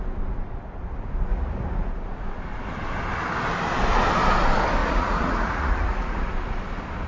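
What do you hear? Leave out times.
A car passing by on the street.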